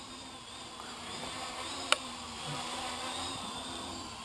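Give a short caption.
X525 quadcopter's motors and propellers whining in flight, the pitch rising and falling as the throttle changes.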